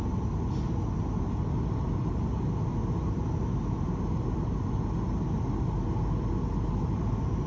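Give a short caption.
Steady cabin noise of a Boeing 737-800 on final approach, heard inside the cabin from a window seat over the wing: an even, deep rumble of engine and airflow noise with a faint steady hum above it.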